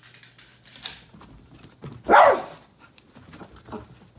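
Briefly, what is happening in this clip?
West Highland white terrier barking in short excited bursts while chasing a laser pointer dot.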